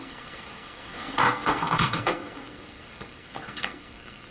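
A few light knocks and clicks of things being handled: a sharp one about one and a half seconds in, a quick cluster around two seconds, then fainter clicks near the end.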